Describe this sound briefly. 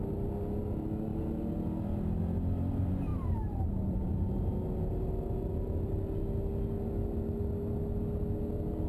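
1988 Ruf CTR 'Yellow Bird's twin-turbocharged air-cooled flat-six heard from inside the cabin under hard track driving, the engine note climbing as it pulls and dropping back at each gear change and lift, over and over.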